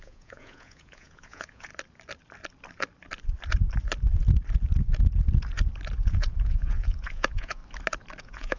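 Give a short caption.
A Doberman puppy gnawing a raw frozen pig's foot: a steady run of sharp crunching clicks as its teeth work the bone and skin.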